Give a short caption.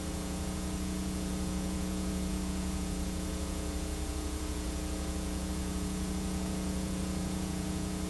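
Steady electrical mains hum over a faint hiss, unchanging throughout.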